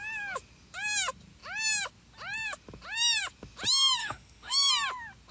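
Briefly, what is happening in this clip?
Newborn kittens mewing.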